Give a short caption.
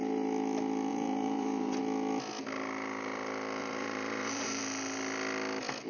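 MakerBot Cupcake CNC 3D printer laying down a raft.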